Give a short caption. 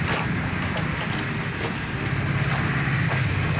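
Steady high-pitched chirring of night insects, likely crickets, over a low hum, with scattered sharp crinkles and clicks of a woven plastic sack as a cat pounces and scrabbles on it.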